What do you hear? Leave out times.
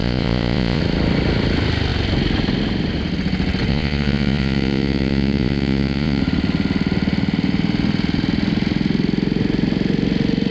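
Royal Enfield Classic 500 single-cylinder engine, bored out with a 535cc kit and breathing through an aftermarket Hitchcocks exhaust, running at low road speed. The engine note is steady and loud, and eases off and picks up again a few times.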